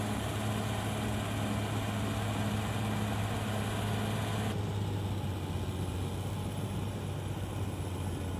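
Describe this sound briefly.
Caterpillar D6R XL bulldozer's diesel engine running under load as the crawler pushes soil, with a steady low hum and a held whine.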